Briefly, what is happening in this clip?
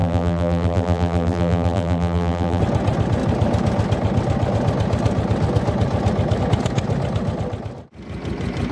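Homemade tractor's single-cylinder Andoria S320 diesel engine running steadily under way, with an even, rapid beat of exhaust pulses.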